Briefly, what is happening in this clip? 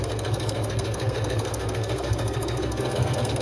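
Domestic electric sewing machine stitching jersey fabric at a steady speed, a rapid, even run of needle strokes.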